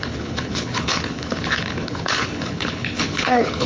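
Plastic blister pack and cardboard backing of a die-cast toy car being pulled open by hand, crinkling and crackling in irregular clicks, with one louder snap a little past halfway.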